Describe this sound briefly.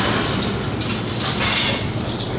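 Squirrel monkey moving about its wire cage: scattered rustling and light clinking.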